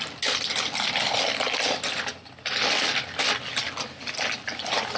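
Tissue paper packing in a shoe box rustling and crinkling as it is handled and pulled apart, in uneven spells with a short lull about two seconds in.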